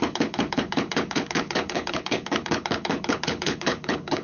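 Homelite chainsaw body held upside down and rapped against a cardboard-covered workbench in a fast, even run of knocks, about eight a second. It is being tapped to shake a broken-off oil hose and duckbill valve out of the chain oil tank.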